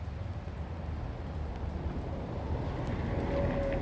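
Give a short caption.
A car driving in rain: low engine and road rumble under a steady rain hiss, fading in from silence and growing steadily louder.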